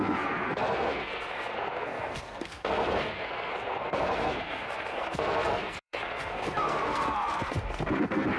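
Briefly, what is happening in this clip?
Sustained battle gunfire from a film soundtrack: rapid machine-gun bursts mixed with rifle and pistol shots, loud and dense almost throughout.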